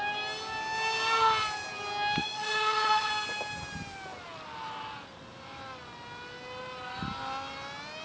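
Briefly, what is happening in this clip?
Whine of a micro RC delta wing's 8mm motor spinning a small direct-drive prop in flight: a high tone with many overtones whose pitch rises and falls, swelling louder several times as the plane comes close.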